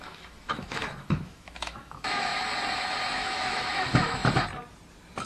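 Tools being handled with some clatter and knocks, then a cordless drill-driver's motor runs steadily for about two and a half seconds, with a few sharp knocks near the end of the run.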